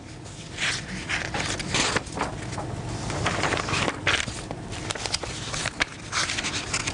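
Irregular rustling and handling noises with light knocks, as sheets of paper are handled close to the microphone.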